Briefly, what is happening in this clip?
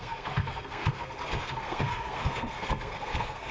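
Water sloshing and splashing in a washing machine drum as it tumbles soapy laundry, heard from inside the drum, with irregular low knocks and a steady whine.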